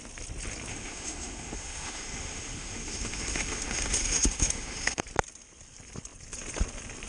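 Mountain bike riding fast down a dirt trail: a steady rumble of tyres on dirt, with scattered knocks and rattles from the bike over bumps and a briefly quieter stretch about five and a half seconds in.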